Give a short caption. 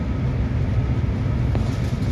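Steady low hum inside a stationary E6 series Shinkansen passenger car, its ventilation and onboard equipment running while the train is held at a station.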